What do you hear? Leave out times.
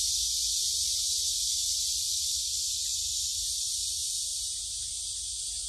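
Cicadas singing in a dense, unbroken chorus, a loud steady high hiss, over a low rumble.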